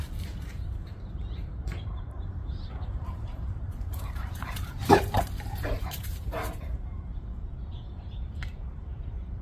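Dog barking in a short burst of a few barks about five seconds in, the first the loudest.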